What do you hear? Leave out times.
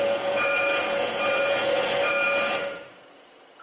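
Soundtrack of a film crowd scene played over the lecture room's speakers.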